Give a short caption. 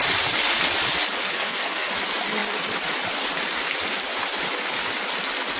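Waterfall: thin streams of water falling and splashing over mossy limestone rock, a steady high hissing rush.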